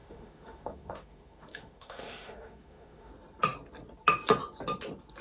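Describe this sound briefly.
Metal spoons and forks clinking and scraping against glass bowls while eating noodles.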